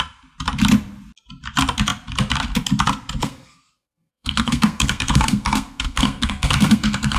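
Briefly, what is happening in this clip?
Typing on a computer keyboard.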